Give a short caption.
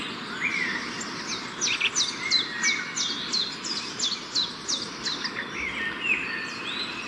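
A flock of small birds chirping and twittering together, with rapid runs of high chirps coming in waves over a faint steady hiss.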